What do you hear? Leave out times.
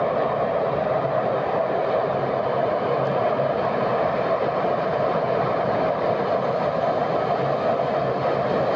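Diesel locomotive hauling a container freight train, its engine running loud and steady under power.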